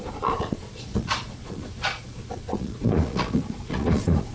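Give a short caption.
A dog in labor shifting and standing up in a plastic whelping pool.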